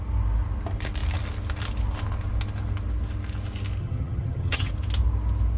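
Small plastic bag crinkling and M3 steel screws clicking as they are shaken out into a hand and set down on a plastic mat, in a string of short sharp clicks over a steady low hum.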